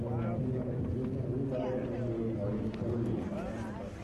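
Several men talking indistinctly, with a few faint light clicks.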